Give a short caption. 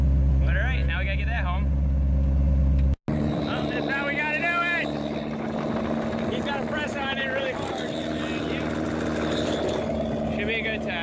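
Car engine running and road noise heard from inside the cabin while driving.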